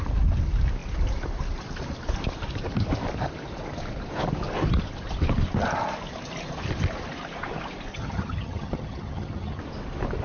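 Water trickling and splashing from a small waterfall in a mountain stream, steady throughout, with scattered clicks and knocks, the loudest about five seconds in.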